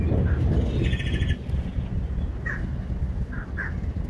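Birds chirping: a short, rapid trill about a second in and a few brief high chirps later, over a steady low background rumble.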